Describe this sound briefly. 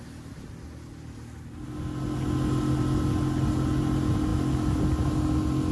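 Mercury outboard motor running steadily at speed, with water rushing and splashing against the inflatable boat's hull.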